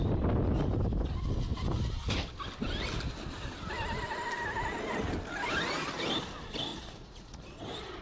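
Traxxas X-Maxx RC monster truck's brushless electric motor whining, its pitch rising and falling with the throttle and held steady for about a second midway. Wind buffets the microphone loudly in the first two seconds.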